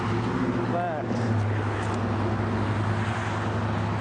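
Road traffic passing close by: cars driving along the road, a loud steady rush with a low engine hum throughout.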